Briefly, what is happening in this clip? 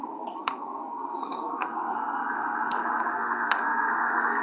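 Approaching BNSF ES44AC diesel locomotive leading an empty coal train, its engine and rail noise growing steadily louder as it nears. A few faint clicks sound here and there.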